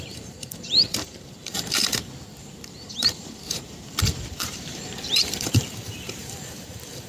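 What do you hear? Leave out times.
Curved knife chopping into palmyra palm fruits (nungu) to open them.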